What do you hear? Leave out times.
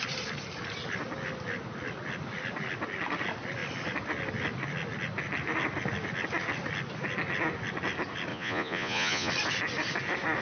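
Waterfowl on the lake calling in a long run of rapid chattering calls.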